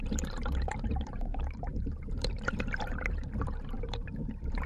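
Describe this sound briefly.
Muffled underwater rumble of water moving around an action camera held below the surface.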